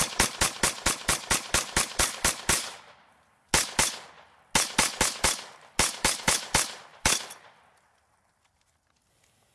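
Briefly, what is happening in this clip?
AR-57 rifle firing 5.7×28 mm rounds from its 50-round top-loaded magazine.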